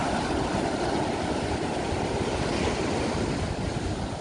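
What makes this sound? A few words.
ocean waves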